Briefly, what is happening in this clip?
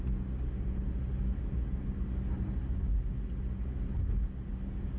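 A car driving on a wet road, heard from inside the cabin.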